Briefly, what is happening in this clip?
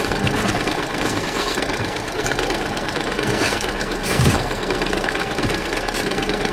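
Outboard motor running steadily at trolling speed.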